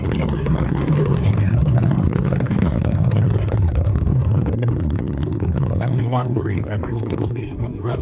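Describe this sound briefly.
Steady low rumble of the Minotaur IV's first-stage solid rocket motor burning in flight.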